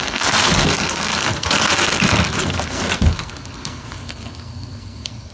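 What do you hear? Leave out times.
Bubble wrap and plastic packing crinkling in irregular bursts as it is handled and pulled off parts in a box, with a few sharp knocks.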